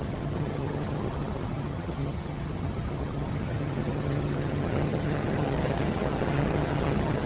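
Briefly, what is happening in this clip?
Ocean surf breaking, a steady rushing roar mixed with wind buffeting the microphone.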